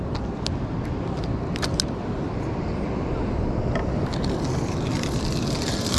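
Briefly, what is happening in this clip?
Steady low rumble of wind and ocean surf, with a few sharp clicks from handling the spinning rod and reel.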